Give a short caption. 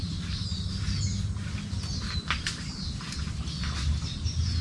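Small birds calling over and over with short, high, falling chirps, over a low steady rumble, with a few scattered light clicks.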